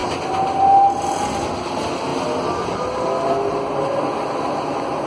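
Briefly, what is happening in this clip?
Inside a GT8N low-floor tram moving off and gathering speed: the original GTO traction inverter driving its four Alstom motors gives a whine of several tones that rise in pitch in steps, over a steady rumble of wheels on the rails.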